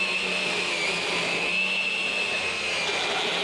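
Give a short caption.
Numatic Henry Quick cordless stick vacuum running steadily on carpet, its motor giving a high whine.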